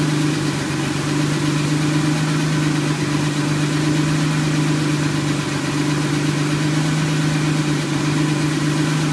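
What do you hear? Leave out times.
A BMW E23 735i's straight-six engine idling steadily, heard from inside the cabin as an even, low hum.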